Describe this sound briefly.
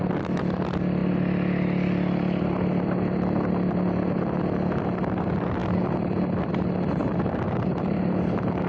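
Vehicle engine running steadily while travelling along a road, with wind buffeting the microphone.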